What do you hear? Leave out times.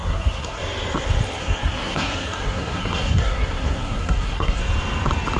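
Wind buffeting the microphone with a steady low rumble, with scattered footsteps on the trail.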